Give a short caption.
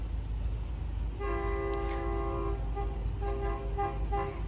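Diesel locomotive's horn sounding.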